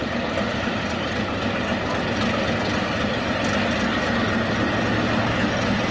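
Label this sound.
diesel locomotive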